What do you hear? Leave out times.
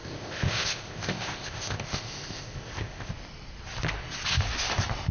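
Footsteps and shuffling shoes on a sports hall floor as two people step in and grapple, with several short sharp knocks scattered through.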